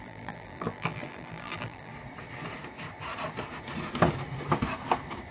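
Heavy cardstock being handled: paper rubbing and scraping with scattered light taps and clicks as a cardstock box insert is pushed into a snug-fitting cardstock sleeve, the sharpest taps a little past the middle.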